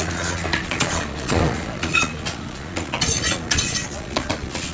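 Knife cutting and filleting a large fish on a wooden log chopping block: irregular sharp clicks and knocks of the blade against the wood, with short scraping sounds.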